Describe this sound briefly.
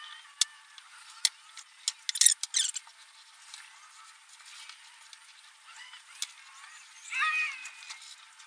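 Scraping and squeaks of a plastic spreader working wood filler into gaps in a pallet-wood tabletop. The scrapes come in short scattered bursts with quieter stretches between, and they sound thin, with no low end.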